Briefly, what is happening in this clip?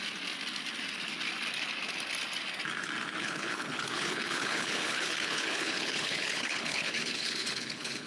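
Battery-powered Trackmaster toy train running on plastic track, its motor whirring and wheels rattling, growing louder as it comes near.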